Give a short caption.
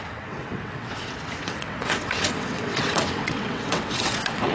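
Irregular light clicks and rustles of laminated menu cards being handled and slid across a woven rattan table.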